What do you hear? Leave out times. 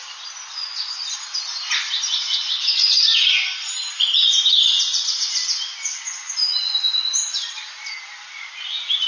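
Songbirds singing.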